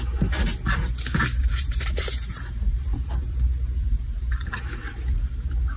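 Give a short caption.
Cardstock being handled and pressed onto a scrapbook page, with light taps and paper rustles.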